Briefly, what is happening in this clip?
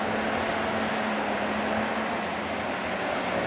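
Diesel engine of a loaded forestry forwarder running as the machine works over rough forest ground, its pitch rising and falling with the throttle.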